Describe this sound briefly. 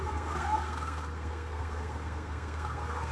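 1:24-scale Eldon Studebaker Commander slot car running laps, its small electric motor whining and the car rattling along the slot.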